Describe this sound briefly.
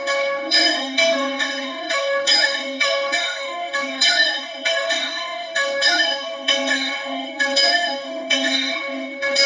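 Two swinging church bells, the D4 bell cast by Pasquale Marinelli of Agnone and the F4 bell by Peppino Mari, ringing a festive full-swing peal. Their clapper strokes interleave in an even rhythm and keep ringing over one another. Only the two smaller bells sound, because the largest bell's motor is broken.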